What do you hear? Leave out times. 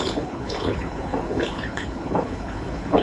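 Gulps and sips of fizzy cola drunk from a glass.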